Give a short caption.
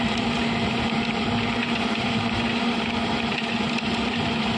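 Diesel engine of an Ajax Argo 4300 self-loading concrete mixer running steadily with a constant hum.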